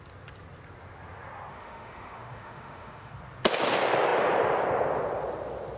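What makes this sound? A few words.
rifle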